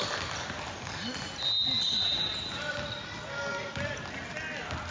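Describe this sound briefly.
A basketball dribbling on a hardwood gym floor, with players' and spectators' voices echoing around the hall.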